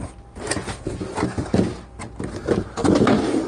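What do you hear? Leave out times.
Molded pulp packing insert scraping and sliding out of a cardboard box, with plastic wrap rustling and a few knocks as it is handled and stood on a table.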